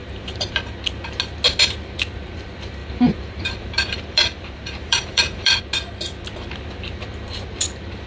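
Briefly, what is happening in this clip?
Metal spoon and fork clinking and scraping on a ceramic plate while rice is gathered and scooped, in quick irregular taps that come in clusters.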